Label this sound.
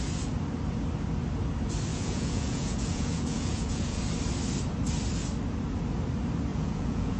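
spray gun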